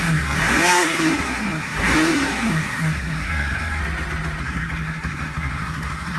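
Bajaj Pulsar NS200's single-cylinder engine running freshly started on new NGK iridium spark plugs. It is blipped twice, the pitch rising and falling about half a second in and again about two seconds in, then settles to a steady idle.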